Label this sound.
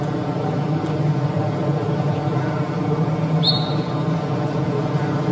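ambience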